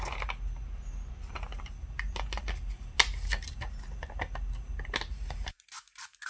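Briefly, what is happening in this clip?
A stiff clear plastic sheet of dual nail forms crinkling and crackling as it is bent and handled, in an irregular run of short crackles, over a low steady hum.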